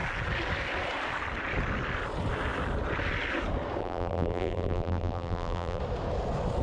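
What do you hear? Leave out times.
Wind rushing over the microphone and longboard wheels rolling on asphalt at speed on a downhill run.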